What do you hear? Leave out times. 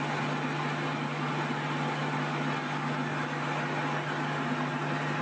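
Electric fire pump set running steadily: the motor and its centrifugal pump give a constant low hum under an even mechanical whir, with no change in speed.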